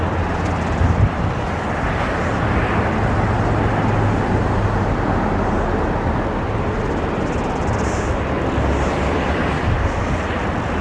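Boeing 757-200's jet engines running with a steady rushing sound, growing a little louder near the end.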